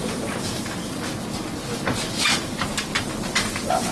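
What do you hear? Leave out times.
Marker and eraser working on a whiteboard: scattered light taps and scrapes.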